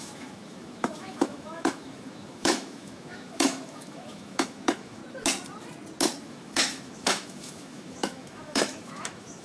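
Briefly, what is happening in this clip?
A steel chopping knife biting repeatedly into a green bamboo stalk laid on a wooden chopping stump.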